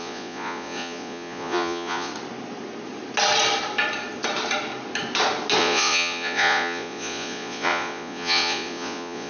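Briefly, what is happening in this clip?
A steel pry bar knocked and levered against a welded-on bracket on a steel Land Rover axle casing, making irregular metal-on-metal clanks and scrapes.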